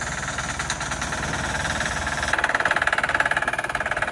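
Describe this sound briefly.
Sears garden tractor's 6 hp single-cylinder air-cooled diesel engine running, growing louder and quieter in long stretches.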